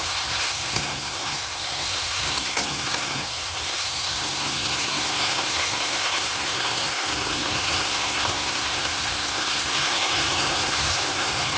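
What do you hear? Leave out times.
Long beans, carrots and peppers sizzling in hot oil in a wok as they are stir-fried, with a metal spatula stirring and scraping them and clicking now and then against the pan.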